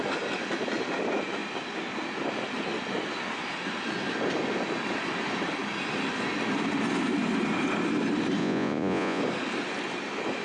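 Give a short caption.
Long coal train of gondola cars rolling past, its wheels rumbling and clacking steadily on the rails.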